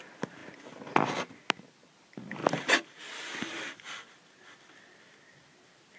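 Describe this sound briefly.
Scattered sharp clicks and short bursts of rustling, as of someone shifting in bed or handling the camera.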